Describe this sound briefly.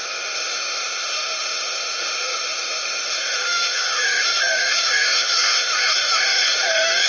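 Black-and-yellow mud dauber (Sceliphron caementarium) buzzing while perched at the opening of a mud nest cell.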